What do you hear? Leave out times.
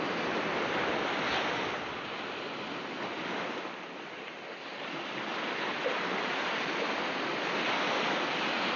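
Ocean surf: waves breaking and washing up the shore.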